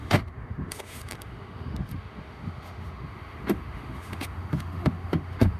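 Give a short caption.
A series of sharp clicks and knocks from a pickup truck's glove box and door being handled.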